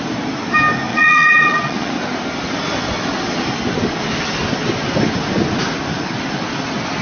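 Diesel locomotive's horn sounding a short toot and then a louder, longer blast about a second in, followed by the steady rumble of the locomotive and its passenger coaches rolling across a street level crossing.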